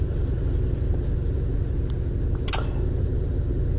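2009 Chevrolet Malibu Hybrid's 2.4-litre four-cylinder engine idling steadily, heard from inside the car, running rather than shut down by its auto-stop system. A single short click sounds about two-thirds of the way through.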